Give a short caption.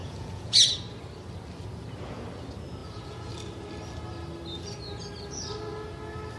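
Parakeet giving short, shrill squawks.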